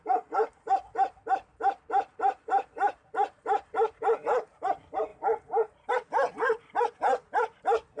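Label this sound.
dog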